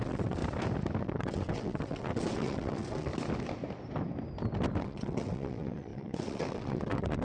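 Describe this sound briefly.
Many fireworks and firecrackers going off at once, near and far: a continuous crackle and rumble with frequent sharp bangs.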